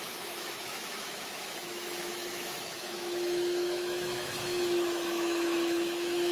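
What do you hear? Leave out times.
Kärcher Puzzi 10/1 spray extractor's suction motor running steadily: a constant whine over a rushing hiss of air drawn through the upholstery nozzle as it passes over a carpeted floor mat.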